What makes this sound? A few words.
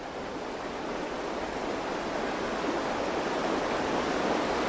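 rushing noise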